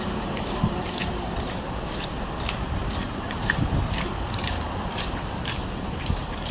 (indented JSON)
{
  "title": "tauwetter at friedrichstraße station",
  "description": "after eight weeks of frost, snow in berlin is finally melting. large amounts of frozen matter have clustered to the rim of the roof of Friedrichstraße station and may fall down at any time. the local firebrigade has set out to climb public buildings and shovel it down to the ground. here we have the deep humming sound of the floes crashing onto the street...",
  "latitude": "52.52",
  "longitude": "13.39",
  "altitude": "35",
  "timezone": "Europe/Berlin"
}